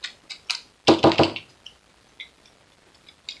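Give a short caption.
Scattered small clicks and scrapes of a precision screwdriver working the tiny screws inside a watch, with a few short, louder clusters of clicking and rattling.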